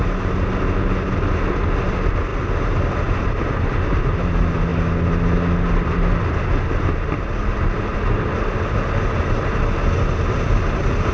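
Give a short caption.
Triumph Speed Triple three-cylinder motorcycle being ridden on the road.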